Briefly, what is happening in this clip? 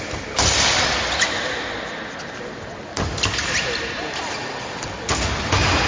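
Fencing bout in a large echoing hall: fencers' feet thudding and sliding on the piste and blades clashing.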